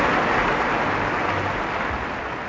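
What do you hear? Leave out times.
Concert audience applauding.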